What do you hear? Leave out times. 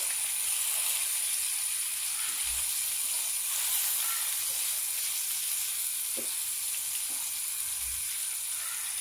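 Whole masala-coated fish shallow-frying in hot oil in a nonstick pan: a steady, high sizzle, with a few faint taps and light bumps as a spatula turns the fish.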